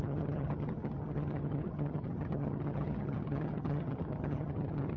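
Steady wind buffeting the phone's microphone aboard a motorboat under way, mixed with the boat's low running rumble.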